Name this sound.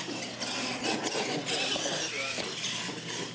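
RC truck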